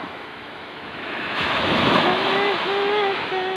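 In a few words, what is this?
sea waves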